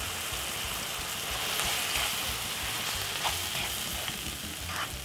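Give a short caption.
Beaten egg and diced vegetables sizzling in hot oil in a non-stick frying pan, with a slotted spatula scraping and pushing the egg around the pan.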